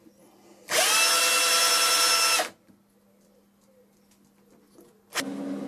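Cordless drill chucked onto the CNC X-axis leadscrew, run once for under two seconds to wind the carriage along on its new adjustable leadnut. It spins up to a steady whine and stops abruptly.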